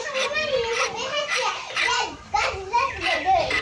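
A child talking in a high-pitched voice throughout.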